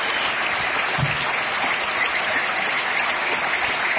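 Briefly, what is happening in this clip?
Large arena crowd applauding steadily, a dense even patter of clapping.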